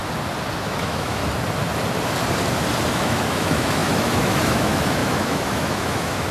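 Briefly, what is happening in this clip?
Small waves breaking and washing up on a sandy beach.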